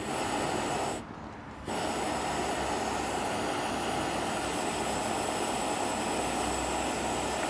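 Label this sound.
primus stove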